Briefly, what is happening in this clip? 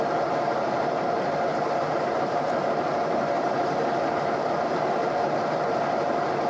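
Milling machine running steadily as its spindle drives a drill bit into a broken-off exhaust manifold bolt in a Ford 460 cast-iron cylinder head, a constant machine drone with a steady whine.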